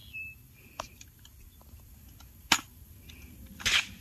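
Sharp clicks and a rattling clack of an AR-style 300 Blackout rifle's action being handled: a faint tick, then one sharp click past the middle and a clack near the end. The rifle is being worked by hand because the subsonic round failed to cycle the action.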